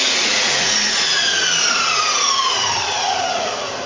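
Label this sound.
table saw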